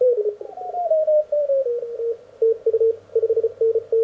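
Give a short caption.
Elecraft K1 CW transceiver receiving Morse code: a tone near 500 Hz keyed on and off in dots and dashes.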